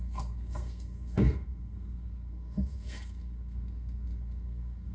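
Plastic squeeze bottle of acrylic paint set down on a table with a sharp knock about one and a half seconds in, then a lighter knock about a second and a half later, over a steady low hum.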